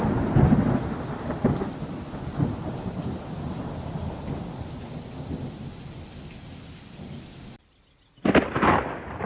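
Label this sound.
thunder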